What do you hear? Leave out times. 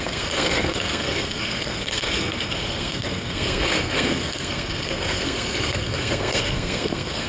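Thick undergrowth and nettle stems rustling and snapping as people push through on foot: an irregular swishing and crackling with scattered sharper snaps.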